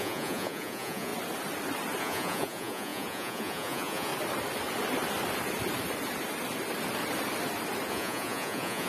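A shallow river rushing over rocks and small rapids: a steady, unbroken rush of water.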